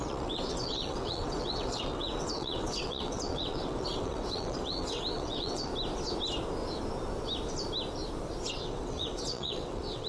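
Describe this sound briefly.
Small birds chirping and twittering, quick high chirps in a dense overlapping stream, over a soft steady hiss of outdoor background noise.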